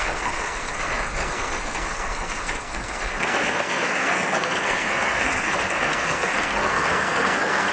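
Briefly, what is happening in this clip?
Heavy rain pouring down in a dense, steady hiss.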